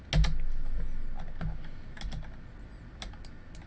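Computer keyboard keys being pressed: a scattered run of separate keystroke clicks, with one louder thump about a third of a second in, as a scale value is typed into 3D software.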